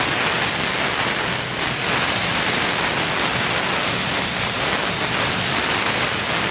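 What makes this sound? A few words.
spray gun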